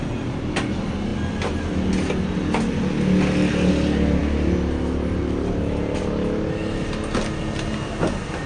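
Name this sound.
vehicle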